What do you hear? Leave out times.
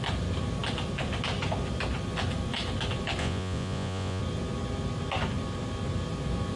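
Typing on a computer keyboard.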